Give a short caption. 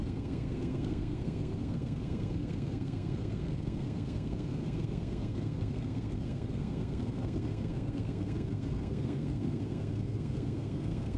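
Boeing 777-300ER's GE90-115B engines at takeoff thrust, heard inside the cabin over the wing: a steady low rumble through the takeoff roll and lift-off.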